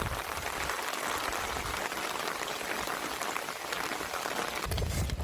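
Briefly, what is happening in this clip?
Steady hiss of light rain falling, with gusts of wind rumbling on the microphone off and on.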